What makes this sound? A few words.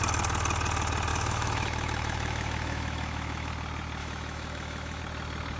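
diesel engine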